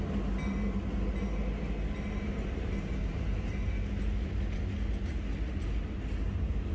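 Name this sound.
freight train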